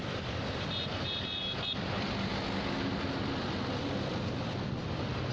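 Tractor and motorcycle engines running as they drive past in a convoy, with wind buffeting the microphone. A short high-pitched tone sounds about a second in.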